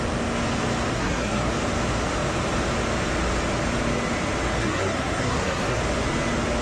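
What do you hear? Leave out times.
Machine-shop floor with CNC lathes and other machines running: a steady mechanical hum and hiss with several held tones.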